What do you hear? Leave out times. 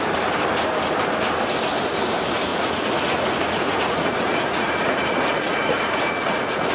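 Steam-powered sawmill running as the carriage feeds a log through the saw and a slab is cut off its top: a steady, dense mechanical clatter.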